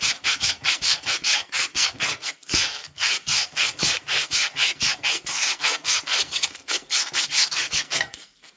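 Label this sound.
sandpaper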